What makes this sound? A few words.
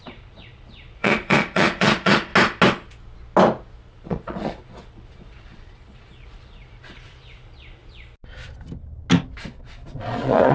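hammer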